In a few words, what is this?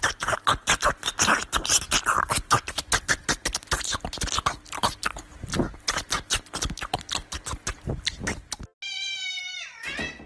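dog, cat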